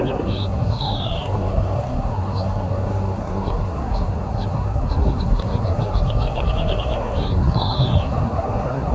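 A songbird singing: a quick run of about seven short clipped notes followed by a downward slurred note, given once at the start and again about six and a half seconds in, with scattered single chips in between, over a low steady rumble.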